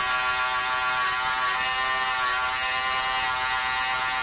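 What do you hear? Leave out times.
Corded electric hair clippers buzzing steadily while cutting hair, the pitch wavering slightly in places.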